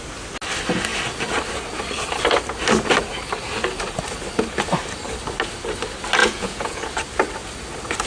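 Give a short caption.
Green bamboo poles knocking and scraping as they are handled and lashed into a raft.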